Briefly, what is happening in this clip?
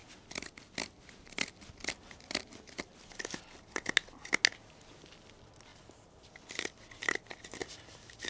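Victorinox Huntsman Swiss Army knife blade carving inside a hole bored into a small log to widen it: irregular quick scrapes and clicks as the blade cuts and tears out wood fibres.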